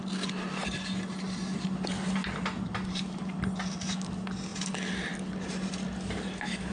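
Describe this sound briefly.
Hand carving tools paring and scraping wood in short, quiet strokes, rounding the back of a carved head, with a couple of sharper clicks. A faint steady low hum runs underneath.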